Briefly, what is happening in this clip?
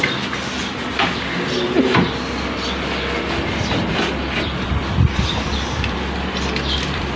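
Wet, soapy clothes being scrubbed by hand in a washing basin: soft rubbing and squelching of fabric with scattered light clicks.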